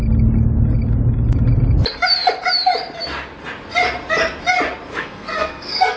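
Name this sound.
dog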